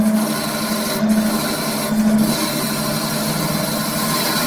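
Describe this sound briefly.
A wood lathe switched on and running with a steady motor hum, while a hand-held gouge cuts a segmented glued-up wood blank: continuous rough scraping with frequent irregular sharp ticks as the shavings fly.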